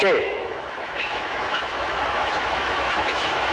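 A man's brief "OK", then a steady rumbling noise with a low hum that grows slightly louder.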